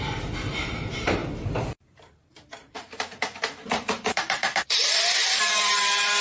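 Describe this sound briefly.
Angle grinder cutting into a PlayStation 4 console's casing.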